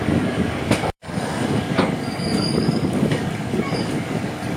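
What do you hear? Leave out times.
Passenger train rolling out of a station at low speed, heard from the coach: a steady rumble of wheels on rail with a faint wheel squeal and a few sharp clicks as the wheels run over rail joints and points.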